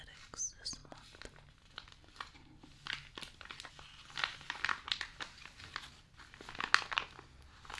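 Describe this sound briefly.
Close-miked crinkling and tearing of packaging, in dense, irregular crackles throughout.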